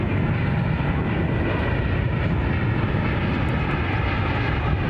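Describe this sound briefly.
Boeing 787 Dreamliner with GEnx-1B engines on final approach, gear down, passing low overhead: a loud, steady jet roar at approach power.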